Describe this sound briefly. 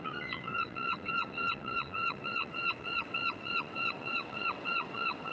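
Surf washing on a beach.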